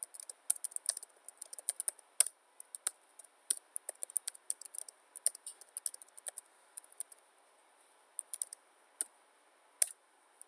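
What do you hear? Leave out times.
Computer keyboard typing.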